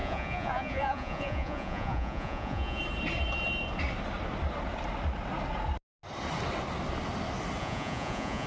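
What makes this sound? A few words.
vehicle horn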